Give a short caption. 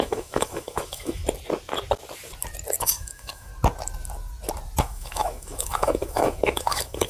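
Close-up crunching and chewing of a dry block of edible clay dipped in wet clay paste: sharp crunches as pieces are bitten off, with wet chewing between them.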